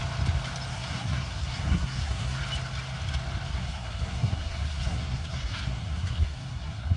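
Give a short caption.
John Deere tractor engine running steadily as it pulls a planter away across the field, a low, even hum with a few short low thumps.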